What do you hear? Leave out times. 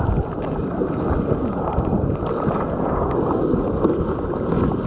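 Whitewater rapids rushing steadily, with wind rumbling on the microphone.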